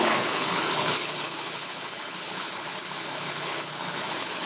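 Bench belt sander running, with a tungsten electrode pressed against the belt to grind away its contaminated end: a steady motor hum under a harsh grinding hiss that starts about a second in, breaks off briefly near the end and resumes.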